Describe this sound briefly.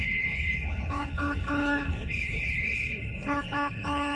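Street protest crowd blowing shrill whistles and sounding a horn in a repeated short-short-long rhythm, over a din of crowd voices.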